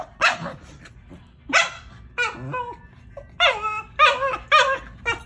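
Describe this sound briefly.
Small terrier play-barking and yapping while play-fighting, in a string of about nine short barks at uneven intervals, several with a falling pitch.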